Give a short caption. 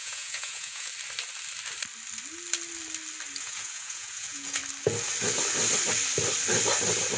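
Masala frying and sizzling in a steel kadhai while a steel spoon stirs and scrapes the pan.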